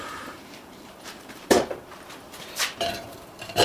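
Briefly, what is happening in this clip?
Metal hand tools clinking and knocking at irregular moments, some clinks ringing briefly.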